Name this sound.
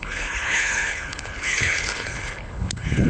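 bird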